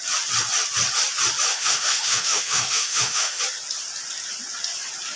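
Fresh coconut flesh being grated by hand on a long metal grater, rasping strokes about two to three a second. The strokes ease off about three and a half seconds in and pick up again near the end.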